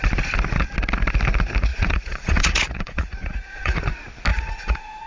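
Plastic whitewater kayak sliding down a dirt and grass trail, its hull scraping and knocking over the ground in a rapid run of bumps and thuds that thins out over the last couple of seconds.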